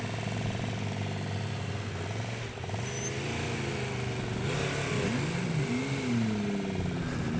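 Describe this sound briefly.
Motorcycle engine idling steadily.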